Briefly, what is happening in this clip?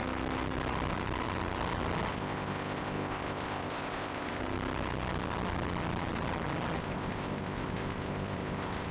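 Ford Falcon XD Group C touring car's V8 under race load, heard from the front bumper through heavy wind and road roar. The engine note climbs and falls with gear changes and corners.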